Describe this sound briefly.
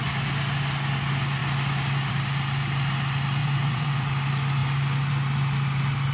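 Tracked rice combine harvester running steadily while it harvests: a loud, even engine drone with a thin high whine from the machinery over it.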